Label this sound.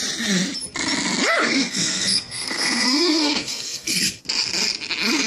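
dog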